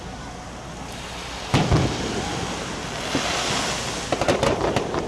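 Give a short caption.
Aerial firework shells going off over the water.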